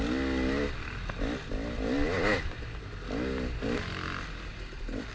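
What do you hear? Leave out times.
Dirt bike engine revving hard and easing off again and again as it rides a rough trail, its pitch climbing with each burst and falling between.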